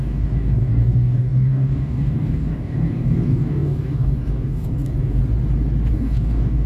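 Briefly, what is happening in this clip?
Car engine and road rumble heard from inside the cabin while driving: a steady low rumble, with the engine note rising and falling a little.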